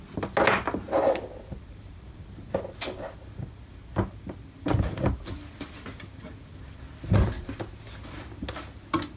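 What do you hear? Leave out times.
Knocks and clicks as small feet are pressed onto the corners of a benchtop metal bandsaw's base and the machine is shifted about on a wooden table.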